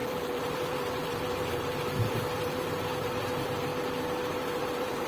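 Induction cooktop running under a frying pan of cooking chicken: a steady hum with one constant tone over an even hiss. A single soft low thump about two seconds in.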